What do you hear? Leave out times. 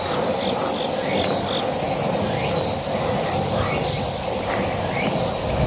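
Steady, high-pitched chorus of insects with a pulsing beat, over footsteps crunching on a gravel path.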